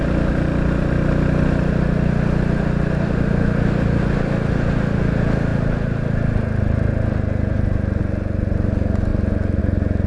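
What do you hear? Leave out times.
Royal Enfield Classic 350's single-cylinder engine running under way, heard from on the bike.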